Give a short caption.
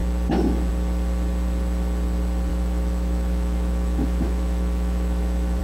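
Steady electrical mains hum.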